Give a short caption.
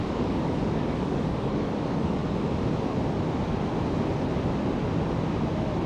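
Ocean surf breaking and washing on a sandy beach, a steady rushing noise, with wind buffeting the microphone.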